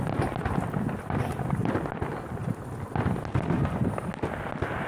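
Aerial firework shells bursting in quick succession: an irregular run of sharp bangs and crackles, several a second.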